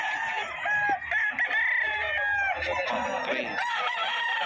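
Several gamecocks crowing, their calls overlapping one after another with no pause.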